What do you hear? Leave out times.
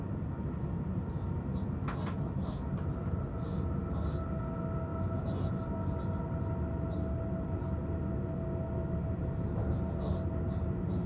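Cab of a BR 186 (Bombardier TRAXX) electric locomotive running at speed: a steady rumble of wheels on the rails with a constant whine from the drive, and light ticking throughout.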